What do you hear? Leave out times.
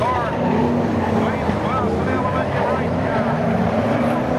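Several V8 saloon race cars running hard around a dirt oval, their engine notes repeatedly rising and falling as the cars go through the corners and down the straights.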